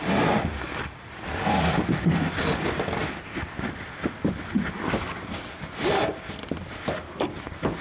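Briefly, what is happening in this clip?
Curtain fabric rustling and rubbing as it is handled and gathered onto a curtain rod, with scattered sharp clicks and knocks.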